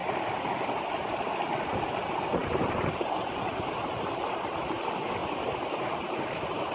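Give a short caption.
Shallow mountain stream rushing over rocks and small cascades, a steady even rush of water.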